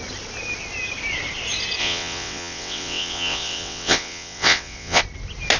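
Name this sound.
hand claps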